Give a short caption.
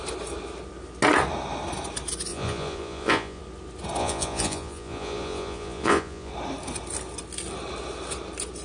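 Raw potato being cut into chunks by hand with a small knife over a plastic bowl.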